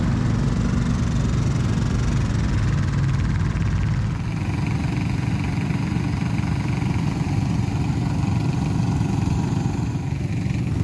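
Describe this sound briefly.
Small engines of racing riding lawn mowers idling and running together, a steady low drone.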